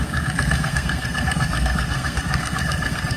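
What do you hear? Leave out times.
Two small Wiggers-type flame-eater (vacuum) engines, Bengs Modellbau Laura models with glass pistons in glass cylinders, running together. They make a faint, fast, even ticking with a light mechanical hum.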